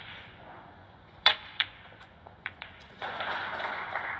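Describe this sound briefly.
Snooker balls clicking: the cue tip striking the cue ball and balls knocking together, several sharp clicks, some in quick pairs. Two spells of audience applause, the first loud and cut off suddenly.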